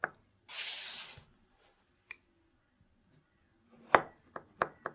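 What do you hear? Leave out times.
A knife blade worked around the inside edge of a metal loaf tin to free a baked cake.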